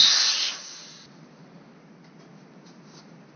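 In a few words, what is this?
tire valve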